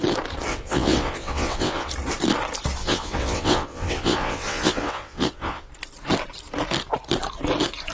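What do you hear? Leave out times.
Close-miked crunching and chewing of matcha-coated ice, two eaters' sounds layered together.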